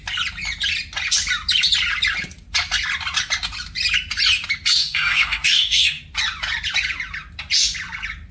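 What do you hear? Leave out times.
Budgerigars chattering.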